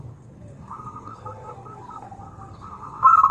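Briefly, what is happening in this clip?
Zebra dove (perkutut) singing vigorously.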